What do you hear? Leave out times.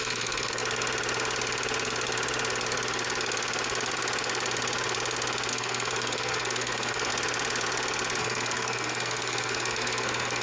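8mm film projector running: a steady, rapid mechanical clatter of the film advancing, with a low hum underneath.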